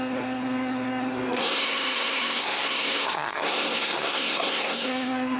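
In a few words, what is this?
spray welder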